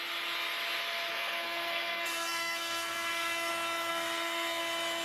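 Electric plunge router running at full speed and cutting a shallow rebate in wood: a loud, steady motor whine over the noise of the bit chewing through the timber.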